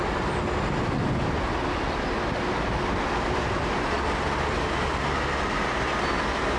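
Steady road-traffic noise with a low engine drone that becomes steadier about halfway through.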